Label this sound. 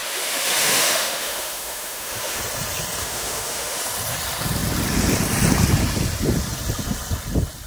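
sea waves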